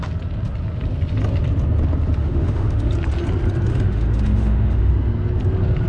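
Steady low vehicle rumble with many scattered clicks and rattles.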